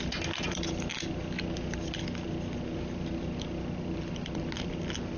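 Hard plastic parts of a Transformers Studio Series 86 Hot Rod action figure clicking and ticking as it is handled: a quick cluster of small clicks in the first second or so, a few scattered ticks, then more clicks near the end.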